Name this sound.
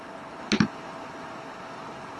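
computer mouse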